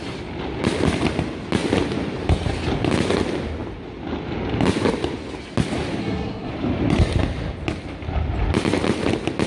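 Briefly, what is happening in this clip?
Fireworks display.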